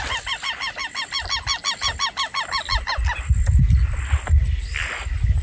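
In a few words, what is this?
bird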